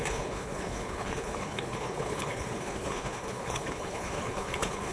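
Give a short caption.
Road traffic with a steady low rumble of riding and wind on the microphone, broken by scattered sharp knocks and rattles.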